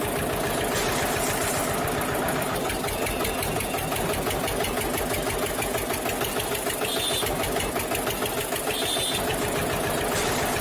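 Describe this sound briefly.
Diesel tractor engine sound running steadily with a fast, even chugging knock.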